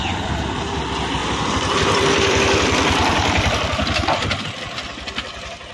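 Hero Xtreme 160R single-cylinder motorcycle passing at low speed, its engine loudest about two seconds in and then fading as it rides away. A few sharp knocks come as it crosses a wooden plank bridge.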